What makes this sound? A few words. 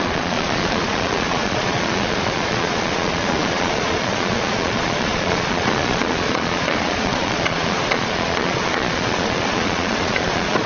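hammer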